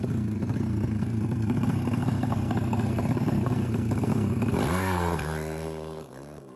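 Drag-racing motorcycle with an aftermarket exhaust, running steady and loud, then pulling away about five seconds in: the engine note rises and drops several times through the gears and fades into the distance.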